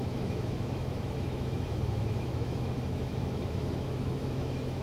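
Steady low hum with faint hiss, the background noise of an old lecture recording during a pause in speech.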